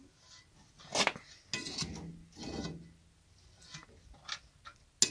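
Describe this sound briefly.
Scattered handling noises: several separate knocks, clatters and scrapes at irregular intervals.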